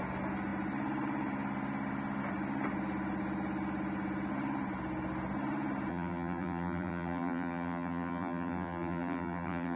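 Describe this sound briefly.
Hanix H08 mini excavator's engine running steadily, its pitch dipping briefly now and then as the operator works the hydraulic boom, bucket and tracks.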